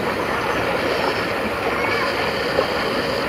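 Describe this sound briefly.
Steady outdoor background noise, an even hiss with no clear bird call standing out.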